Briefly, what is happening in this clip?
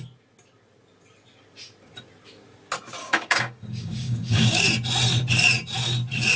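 Hacksaw with a high-speed-steel blade cutting through a brass pin, in quick back-and-forth strokes with short pauses.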